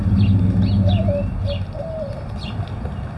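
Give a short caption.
Birds calling around a feeder.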